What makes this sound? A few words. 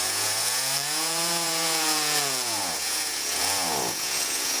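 chainsaw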